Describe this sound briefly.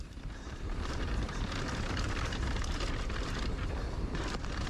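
Wind rushing over an action camera's microphone, with the tyre noise and many small knocks and rattles of a Dartmoor Hornet hardtail mountain bike riding fast down a rough trail.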